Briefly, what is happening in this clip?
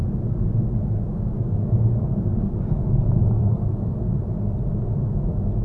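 Steady in-cabin rumble of a Citroën Berlingo BlueHDi 130 diesel van cruising at motorway speed, with engine, tyre and road noise blended together.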